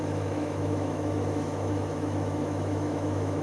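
Steady low electrical hum with a faint even hiss underneath, unchanging throughout, with no distinct sounds on top.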